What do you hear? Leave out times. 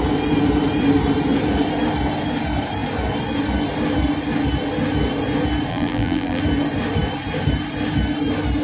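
Candy front-loading washing machine spinning a load of bathrobes: a steady motor whir with a low hum.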